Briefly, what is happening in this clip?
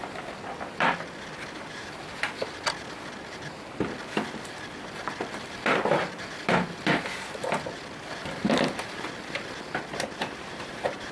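Light, irregular clicks and taps of the ASUS K75VJ laptop's plastic case and parts being handled on a tabletop.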